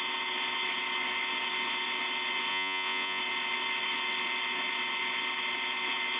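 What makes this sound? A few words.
lathe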